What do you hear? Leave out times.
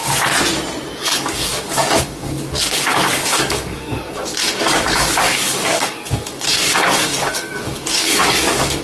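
Pages of a paperback comic book being turned and riffled by hand: paper rustling and flapping in a run of short, irregular swishes.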